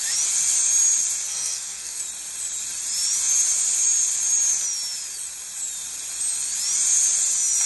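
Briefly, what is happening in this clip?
High-speed dental handpiece with a round bur cutting out a silver amalgam filling from a molar.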